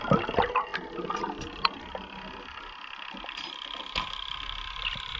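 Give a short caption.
Underwater water noise around a swimming spearfisher.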